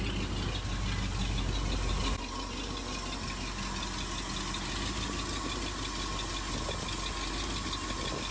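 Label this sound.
truck engine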